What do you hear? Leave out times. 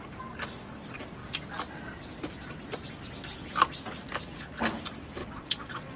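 Close-up eating sounds: irregular crisp crunches and mouth clicks of someone chewing, with an insect buzzing faintly.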